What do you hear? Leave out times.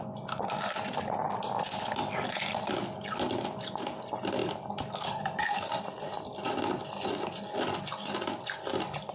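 Mouth crunching and chewing pieces of frozen yellow ice, with sharp crackles bite after bite.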